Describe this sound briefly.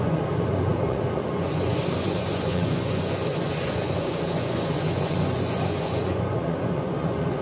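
Steady low hum of a running induction hob.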